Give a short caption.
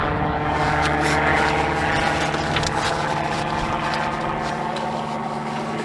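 Steady engine drone with several tones slowly shifting in pitch, like a propeller aircraft passing.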